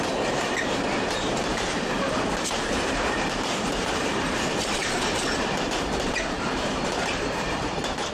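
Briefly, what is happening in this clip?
Container wagons of a freight train rolling past, their wheels clattering steadily over the rail joints.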